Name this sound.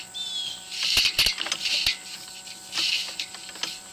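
sewer camera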